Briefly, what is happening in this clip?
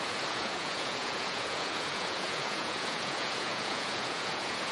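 Small creek babbling and rushing steadily, an even wash of running water with no change in level.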